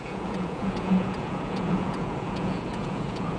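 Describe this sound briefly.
Strong wind buffeting a car, heard from inside the cabin, with wind-blown snow ticking against the windshield and a steady low hum.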